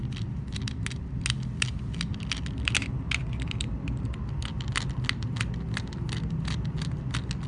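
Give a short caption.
Small Phillips screwdriver turning a tiny screw out of a plastic thumb-throttle housing.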